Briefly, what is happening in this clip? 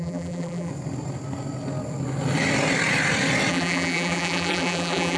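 A few sharp metal clinks as locking pliers are handled.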